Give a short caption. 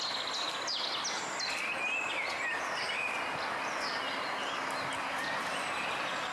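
Small birds chirping and twittering, many short high calls overlapping, over a steady hiss of background noise.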